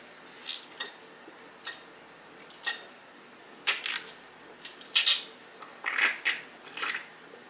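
A person gulping a soft drink straight from a can: a string of short, wet swallowing clicks, sparse at first and coming quicker and louder through the second half.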